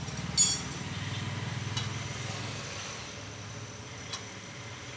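Low, finely pulsing rumble of a motor vehicle's engine running nearby, fading from about halfway. A sharp metallic clink comes about half a second in, and a few light ticks follow.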